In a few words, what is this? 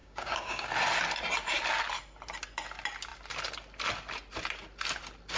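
spoon and bowl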